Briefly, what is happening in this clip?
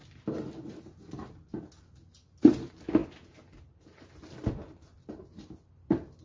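Irregular knocks and clatter of folding laptop-table parts being handled and set down on a table, with spells of rustling.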